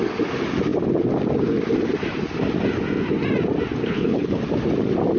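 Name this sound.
wind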